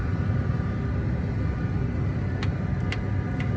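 Steady low rumble of a fishing trawler's engine running. Three short clicks come about half a second apart, a little past the middle.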